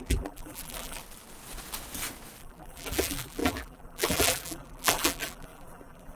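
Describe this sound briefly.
A few soft knocks and taps.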